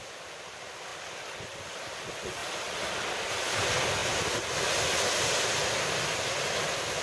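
Surf breaking over the boulders of a rocky shore: the wash builds to a wave crashing about three and a half seconds in, stays loudest for a couple of seconds, then eases as the water runs back. Wind buffets the microphone.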